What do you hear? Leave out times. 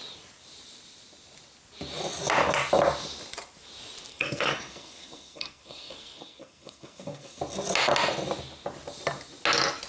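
Bench chisel struck with a mallet, chopping waste out from between hand-cut dovetails in walnut.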